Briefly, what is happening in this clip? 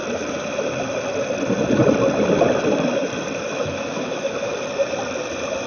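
Underwater recording of a scuba diver's breathing.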